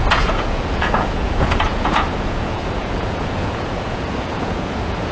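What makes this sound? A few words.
clicks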